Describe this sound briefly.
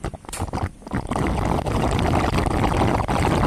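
Milk tea being slurped through straws from plastic cups, several people at once: a few clicks and taps of straws in the cups.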